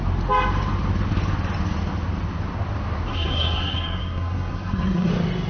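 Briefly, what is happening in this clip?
Street traffic.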